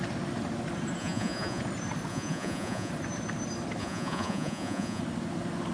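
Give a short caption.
Steady low drone of a vessel's engine running on the water.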